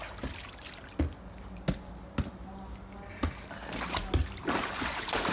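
Several sharp slaps, then water splashing and sloshing in an inflatable pool from about three and a half seconds in, loudest near the end as a man lunges through the water.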